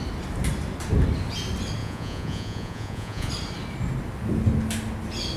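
Short high bird-like chirps and twitters come and go, with a few dull knocks from a wooden stool being moved and set down on a stage floor.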